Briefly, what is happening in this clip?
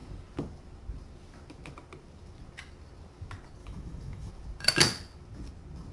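Magnetic wooden building blocks clacking together as they are snapped into place.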